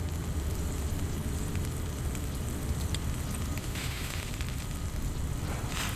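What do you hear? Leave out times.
Wood campfire crackling and hissing, with sharper pops now and then.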